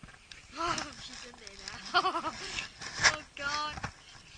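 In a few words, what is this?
dog digging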